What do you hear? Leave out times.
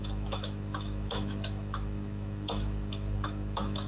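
Computer keyboard keys tapped about a dozen times at an uneven typing pace, faint, over a low steady electrical hum.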